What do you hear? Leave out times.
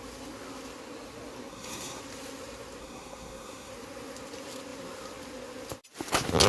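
Honeybee colony buzzing around its comb in a steady droning hum.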